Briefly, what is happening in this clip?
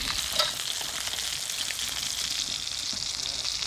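Steady sizzling of food frying in hot oil, with scattered light clicks and scrapes.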